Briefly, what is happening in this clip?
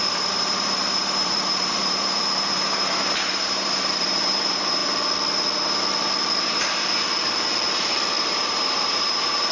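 YFML920 semi-automatic roll laminator running.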